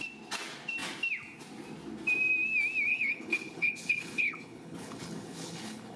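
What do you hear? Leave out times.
A man whistling to himself.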